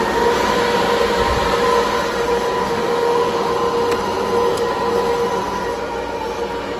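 Supermicro quad-GPU rack server's fans running just after power-on: a steady rush of air with a high-pitched whine on top. The whine is the squeal of one of the power-supply fans, which the owner calls deafening and treats as a faulty fan.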